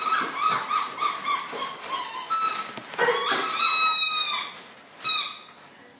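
Pet dog whining: a string of short, high whimpers, then a longer, louder whine about four seconds in.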